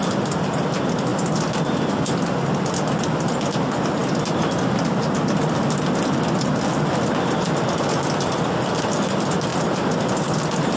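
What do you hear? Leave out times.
Water dripping from melting icicles and snow: an irregular patter of small ticks over a steady low hiss.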